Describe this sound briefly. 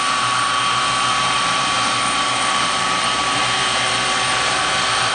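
Giant-scale Vario Eurocopter EC135 model helicopter in flight: a steady high whine from its drive over the rush of its main rotor and ducted tail rotor, shifting slightly in pitch now and then.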